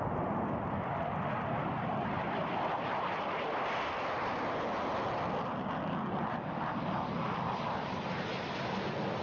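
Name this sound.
jet engine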